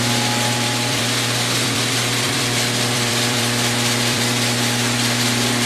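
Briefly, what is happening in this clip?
A click.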